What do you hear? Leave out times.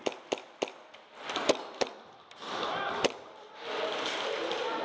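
Airsoft guns firing.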